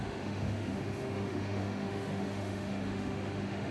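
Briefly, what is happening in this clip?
Steady low hum over constant background noise.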